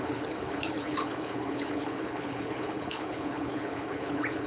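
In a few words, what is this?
water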